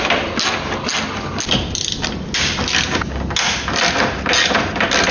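Ratchet wrench clicking in short irregular runs as the bolts holding a car radiator and A/C condenser are turned out.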